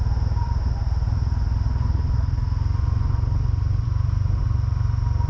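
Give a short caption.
Honda CB150R motorcycle's single-cylinder engine running with a steady low rumble, with a steady high insect chirring over it.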